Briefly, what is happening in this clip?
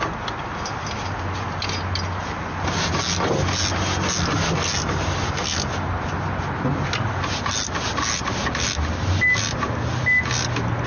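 3/8-inch ratchet clicking in irregular runs as nuts are run down onto bolts, over a steady low hum.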